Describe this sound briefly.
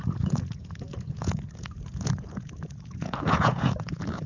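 Muffled underwater water noise picked up by a submerged camera.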